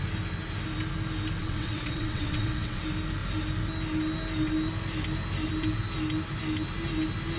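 Farm machinery running steadily: a low rumble with a pulsing mid hum, a faint high whine and scattered light ticks.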